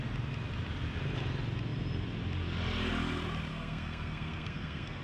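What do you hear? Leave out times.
Busy street traffic, a steady mix of motorbike and car engines running past.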